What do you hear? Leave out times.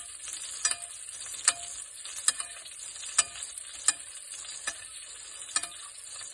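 Butter sizzling in a stainless steel frying pan while a metal spoon bastes a steak.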